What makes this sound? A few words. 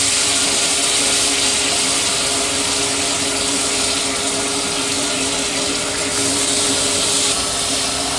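sizzling chicken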